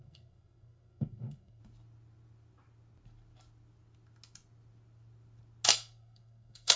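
Hasselblad 2000FC's titanium focal-plane shutter releasing: two loud, sharp mechanical clacks about a second apart near the end, the once-jammed shutter working again after repair. A softer low knock from handling the camera body comes about a second in.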